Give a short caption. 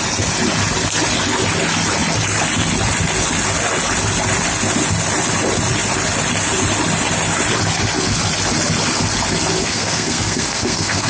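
Tomato curry simmering in a kadai on a gas stove: faint, steady bubbling.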